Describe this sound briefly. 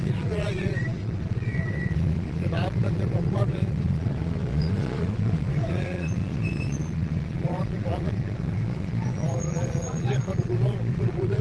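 Motorcycle engine running steadily at low speed through busy street traffic, with people's voices around it and a couple of short horn toots.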